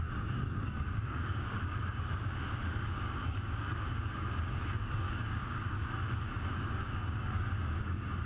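ATV engine running at a steady cruising speed, with a constant rush of wind and road noise and no change in pitch or level.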